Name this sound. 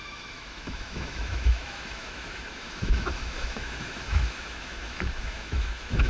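river rapid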